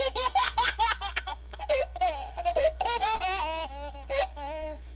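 High-pitched laughter: a quick run of short laughs, about six a second, then longer, wavering laughing calls, over a steady low hum. It cuts off suddenly at the end.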